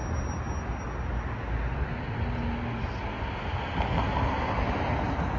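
Street traffic noise from cars driving along a town road, with low wind rumble on the microphone; the traffic sound swells briefly about four seconds in.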